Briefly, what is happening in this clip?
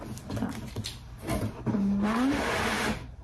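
Cardboard packaging being handled: a few scattered knocks and rustles.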